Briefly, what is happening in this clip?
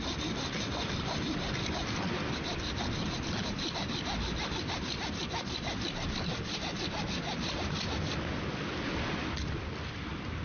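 Wood being hand-sawn.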